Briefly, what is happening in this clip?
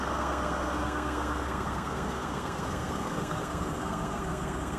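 High Speed Train running slowly into the platform.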